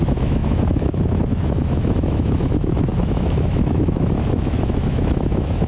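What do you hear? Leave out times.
Harley-Davidson Sportster S V-twin engine running steadily while the motorcycle is under way, with wind rushing over the microphone.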